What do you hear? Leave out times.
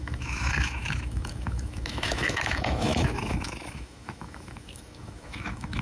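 A cat chewing and crunching small dry treats taken from a hand, faint irregular crunches and clicks.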